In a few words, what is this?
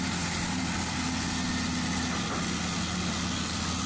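excavator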